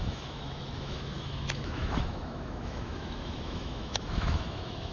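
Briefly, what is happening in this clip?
Steady outdoor background noise with a low rumble, like distant traffic and wind, broken by a few sharp clicks and knocks.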